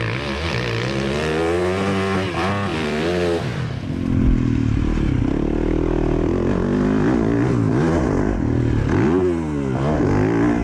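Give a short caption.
A 2020 Yamaha YZ450FX, a 450cc four-stroke dirt bike, being ridden hard.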